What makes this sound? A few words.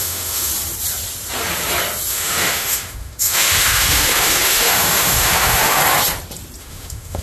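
garden hose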